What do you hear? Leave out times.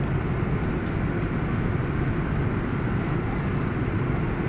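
Jet airliner cabin noise in level flight above the clouds: the engines and rushing air make an even, deep hum that never changes.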